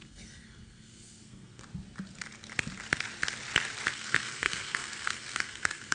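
Applause, many hands clapping, starting about one and a half seconds in after a near-silent pause and building to a steady patter.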